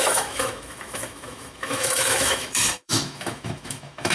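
Corn kernels pouring from a metal bowl into a blender jar of milk, with clinks and knocks of the bowl against the jar. A sharp knock comes just before the 3-second mark, and another near the end as the plastic blender lid is pressed on.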